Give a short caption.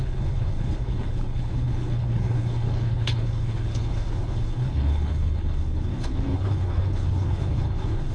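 Fully loaded Western Star dump truck's diesel engine running while driving, heard inside the cab: a steady low drone whose pitch shifts several times as the truck changes speed, with a few faint clicks.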